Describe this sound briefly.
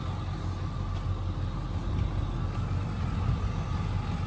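A truck engine idling steadily.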